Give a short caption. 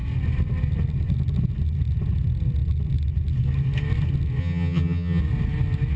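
Folkrace car's engine heard from inside the cabin over a heavy rumble, its pitch rising and falling again and again as the car accelerates and eases off on a dirt track.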